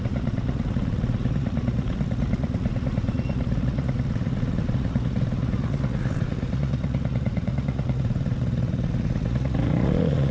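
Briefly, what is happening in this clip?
Modified Vespa Matic racing scooter's engine idling with a fast, even pulse.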